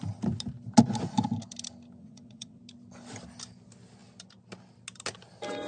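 Light scattered clicks and knocks of tools and plastic fittings being handled in a cabinet, with a cluster of louder handling noise a second or two in, over a faint steady low hum. Near the end a louder rustling, clattering noise starts.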